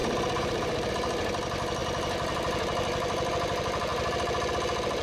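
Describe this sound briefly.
Small single-cylinder air-cooled diesel engine, new, running steadily with a fast, even beat that holds unchanged throughout.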